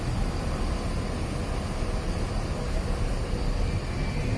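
Diesel engine of a Mercedes-Benz OH 1626 coach idling: a steady low rumble with an even hiss over it.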